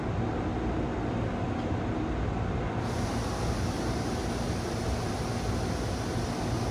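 Steady hum and hiss of a stationary 189 series electric train's onboard equipment at a platform, with a higher hiss that joins abruptly about two and a half seconds in.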